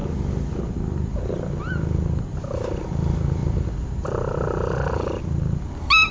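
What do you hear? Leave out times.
A mother cat, fresh from giving birth, purring steadily, with a newborn kitten's high, thin squeaking mews several times over it.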